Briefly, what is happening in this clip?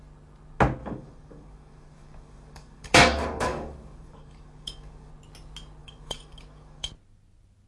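Crockery and cutlery handled in a kitchen.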